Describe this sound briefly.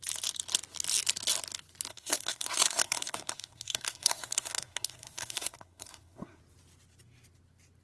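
A hockey card pack's foil wrapper being torn open and crinkled.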